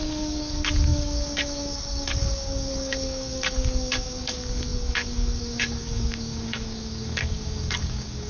Late summer, 10:00 A.M. on the first Wednesday of the month. Slowly walking past St. Benedict's Elementary between 2nd and 4th. Kids playing as the last tornado siren test of the season goes off at 00:47. as the siren begins, a big empty-sounding truck or school bus goes by. At one point a kid yells tornado. Kids scream. At 02:51 as the siren makes a particularly loud sweep a teacher blows a whistle. Probably means recess is over. My long fiberglass NFB white cane hits various things, the sidewalk, a chain-link fence, light posts, leaves, and the curb at the beginning when I walk on soft ground between 2nd and 3rd where there is no sidewalk. Other traffic along brick streets can be occasionally heard. My mic jostles a bit when I quickly cross 3rd. I end the file a bit before I cross 4th. Recorded with Zoom IQ7 with IPhone SE2020 & Voice Memos, then edited from larger MP4 with Goldwave on the PC.